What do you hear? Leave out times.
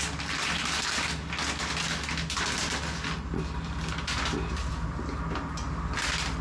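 Metal tongs clattering and scraping at a pot of boiling water on the stove as dry pasta goes in, in irregular short strokes over a steady low hum.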